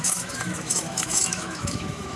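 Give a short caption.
Metal clinks and rattles as the rusty steel shade and base of a desk lamp are handled.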